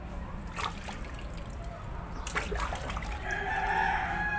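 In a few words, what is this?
rooster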